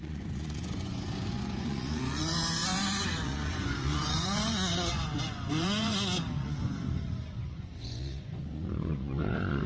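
Motocross dirt bike engines revving up and easing off, their pitch rising and falling several times. The sound cuts out for a moment near the start.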